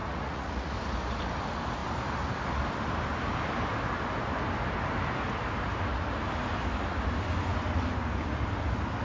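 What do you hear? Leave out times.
City street traffic.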